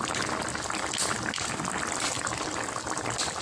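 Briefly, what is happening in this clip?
Chicken and broth simmering in a pan: a steady bubbling with many small pops.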